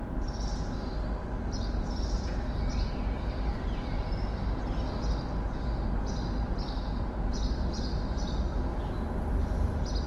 from/behind window, Mladinska, Maribor, Slovenia - morning, wind instrument somewhere
24 April 2014